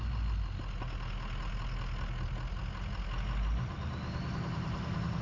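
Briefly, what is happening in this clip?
Ford F-250's 6.0 L Power Stroke V8 turbodiesel running as the truck pushes snow with its plow, its low rumble swelling and easing several times under the changing load.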